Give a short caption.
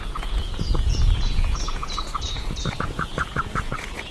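White-tailed eagle chicks calling: rapid chittering series of high, repeated notes, again and again.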